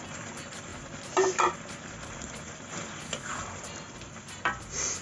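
A spatula stirring and knocking against a wok as rice vermicelli is worked into a simmering soy-sauce gravy, over a steady low sizzle. There are two sharp clanks about one and a half seconds in and another near the end.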